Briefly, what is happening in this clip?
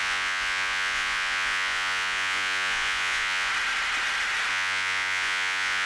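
Microlight aircraft engine and propeller running at high power for the takeoff run: a loud, steady drone with a thin high tone over a rushing noise.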